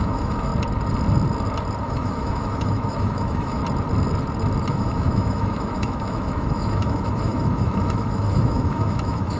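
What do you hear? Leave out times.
Wind rushing over a handlebar-mounted action camera's microphone, with road rumble and vibration from a bicycle rolling on asphalt.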